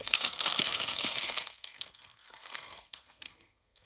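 Foil trading-card pack wrappers crinkling as they are handled. The crinkling is densest for about the first two seconds, then thins to faint rustles and dies away near the end.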